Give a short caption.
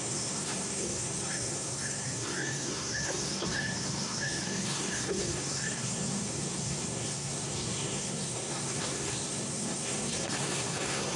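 Steady, high-pitched drone of forest insects.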